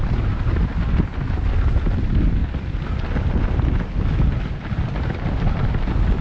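Wind buffeting the microphone of a camera carried by a running runner: a steady, uneven low rumble.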